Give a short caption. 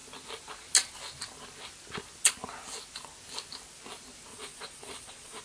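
Close-miked chewing of crisp, juicy wax apple (rose apple) flesh: soft irregular crunches and wet mouth clicks.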